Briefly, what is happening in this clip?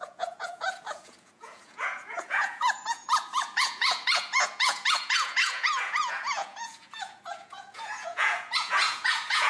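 Several husky puppies yipping and barking at each other during play, in rapid high-pitched runs of calls that come in four or five bouts with short lulls between.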